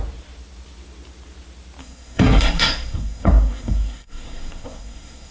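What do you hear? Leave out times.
Sharp knocks of a paperback book striking the back of a knife blade set into a tube of reed cane, splitting the tube to make clarinet reed blanks.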